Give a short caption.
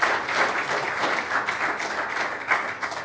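Audience applauding, many hands clapping together.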